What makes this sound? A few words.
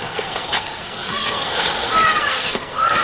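bird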